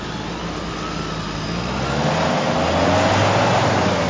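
Modified off-road Land Rover's engine working hard under load on a steep rocky climb, revving up and growing louder about halfway through, then easing slightly.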